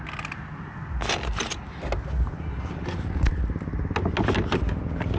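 Motorcycle rider seat being worked back onto its mount: scrapes and a string of light clicks and knocks as it is shifted and pressed into place.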